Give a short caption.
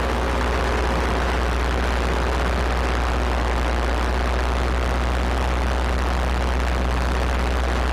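Paramotor engine and propeller running steadily in flight, with wind rushing over the microphone.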